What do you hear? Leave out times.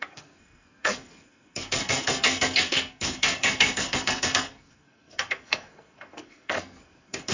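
Small hammer tapping rapidly on an annealed copper disc held in a bench vise, flanging the edge of a copper boiler end plate.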